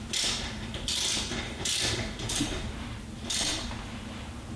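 Torque wrench with a 5/32 hex bit ratcheting as a bolt on a steering stabilizer clamp is tightened: about five short spells of ratchet clicks, roughly one a second, on the wrench's back-strokes.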